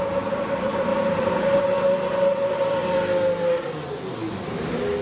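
A 2017 Formula 1 car's 1.6-litre turbocharged V6 driving along the pit lane at a steady engine pitch. The pitch drops as the car passes, about three and a half seconds in.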